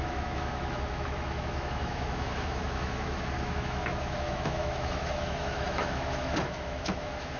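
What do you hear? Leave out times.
Diesel engines of a concrete mixer truck and a skid-steer loader running steadily.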